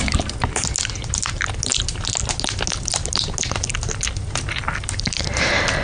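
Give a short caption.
ASMR ear-eating mouth sounds pressed right against the silicone ear of a 3Dio binaural microphone: a dense, irregular run of sharp, wet clicks and crackles that come in clusters.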